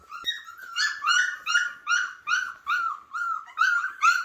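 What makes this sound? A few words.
puppy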